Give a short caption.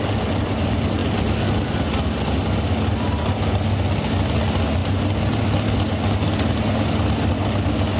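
Engine of an altered-stock pulling truck, a square-body Chevrolet pickup, idling steadily with a constant low hum.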